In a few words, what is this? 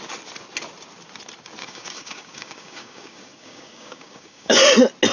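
cough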